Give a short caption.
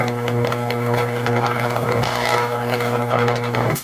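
High-voltage arc from a microwave oven transformer burning between a metal rod and a copper wire.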